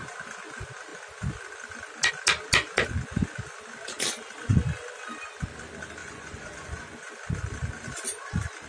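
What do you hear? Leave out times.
A small wood-carving chisel tapped with a flat wooden mallet block as it cuts a relief pattern into a wooden dome: sharp taps at uneven intervals, some in quick runs of several, over a steady hum.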